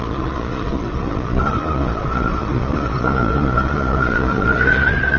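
Motorcycle on the move at about 50 km/h: wind rumble on the microphone over the running engine, with a steady high whine that rises a little about four and a half seconds in.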